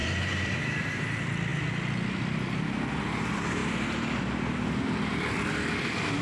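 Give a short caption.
Road traffic passing close: the diesel engines of heavy trucks and motorcycles, with tyre and road noise.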